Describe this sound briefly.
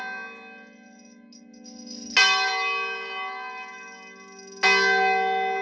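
Church bells in a tower played by hand from a baton keyboard: a fast, dense peal of many overlapping notes.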